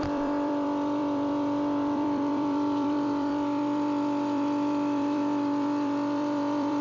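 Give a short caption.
Milwaukee transfer pump running steadily, pumping water through its hoses, with a constant motor hum.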